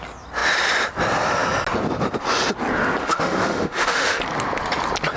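A person breathing hard in quick, noisy breaths.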